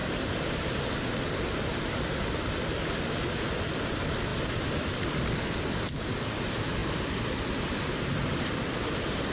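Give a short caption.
Rocky mountain stream rushing over boulders in small cascades close by: a steady, unbroken rush of water.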